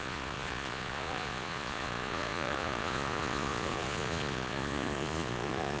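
Street noise: a steady rumble of road traffic with a low engine hum, and people talking in the background.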